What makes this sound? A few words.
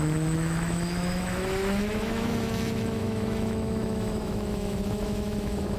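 quadcopter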